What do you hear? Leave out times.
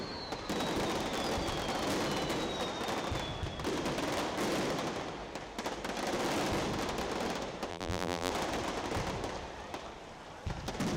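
Fireworks display: a dense, continuous barrage of aerial shells bursting and crackling, very loud.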